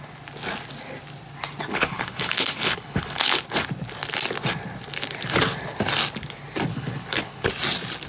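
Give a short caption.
Hands kneading and pulling apart a large lump of stiff purple slime.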